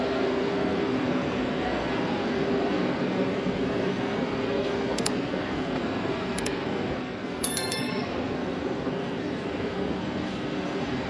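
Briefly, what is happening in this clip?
Busy shop ambience: steady background chatter of shoppers over a low hum.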